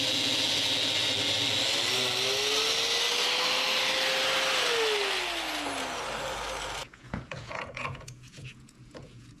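Electric angle grinder with a cutoff wheel cutting into the steel shaft of a gear held in a vise. Then, freed of load, its whine rises; about five seconds in, it is switched off and winds down over a couple of seconds. After that come a few light clicks and knocks as the part is handled with locking pliers.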